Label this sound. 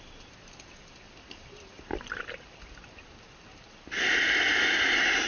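scuba regulator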